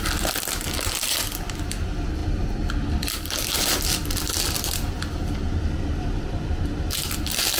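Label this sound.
plastic wrapper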